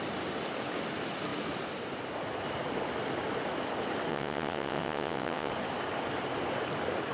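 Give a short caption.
Mountain stream rushing over boulders and cobbles, a steady wash of water.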